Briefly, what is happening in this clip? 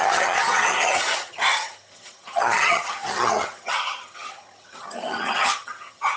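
Two dogs playing together, growling and barking in about four bursts.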